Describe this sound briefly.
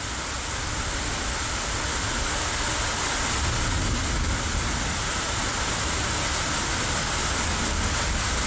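Steady rain hiss with rolling thunder.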